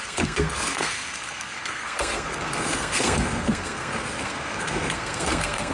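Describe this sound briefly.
Scattered knocks and clicks of a hardshell rooftop tent and its fittings being handled during setup, over a steady background hiss.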